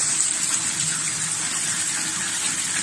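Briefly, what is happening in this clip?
Tap water gushing steadily into a tub where a plastic basket of shucked scallops is being washed, with some splashing as hands stir the scallops.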